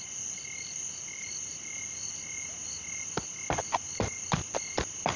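Night-time cricket ambience: a steady high trill with evenly pulsed chirps. About halfway through, a run of about ten sharp knocks starts at uneven intervals.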